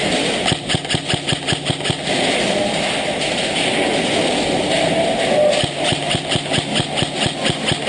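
Airsoft rifle firing two rapid bursts of shots, about six a second: a short burst about half a second in and a longer one about five and a half seconds in. A steady hiss runs under the shots and fades near the end.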